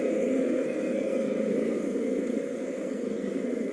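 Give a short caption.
Small 125 cc motorcycle being ridden.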